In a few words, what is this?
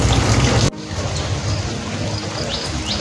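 rain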